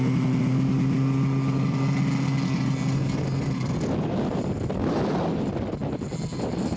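Snowmobile engine held at steady high revs after revving up. About three and a half seconds in, its steady tone gives way to a rough rushing noise of wind and the ride.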